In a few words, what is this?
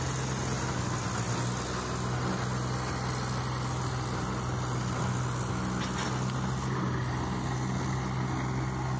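tractor engine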